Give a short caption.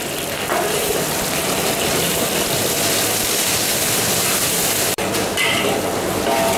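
Sliced shallots, garlic and chillies sizzling in hot oil in a steel wok, stirred with a metal spatula: the steady frying hiss of the spice base being sautéed.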